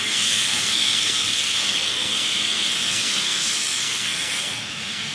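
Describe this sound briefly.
NSWGR 32 class 4-6-0 steam locomotive 3237 running light, a low rumble with irregular clicks of wheels over rail joints that grows louder as it comes closer.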